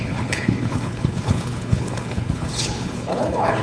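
A horse's hooves thudding dully on soft arena sand as it canters, in an uneven repeating beat. A voice speaks briefly near the end.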